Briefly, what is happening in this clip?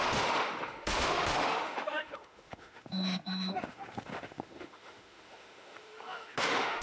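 Gunshots in rapid volleys in an exchange of fire with police.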